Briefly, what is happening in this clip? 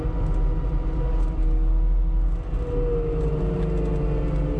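CAT 246D skid steer's diesel engine running under load, heard from inside the cab, as it pushes a bucket of packed snow and raises the bucket at a snow pile.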